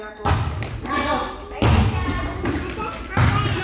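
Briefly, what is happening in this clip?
Volleyball being struck during a rally in a reverberant sports hall.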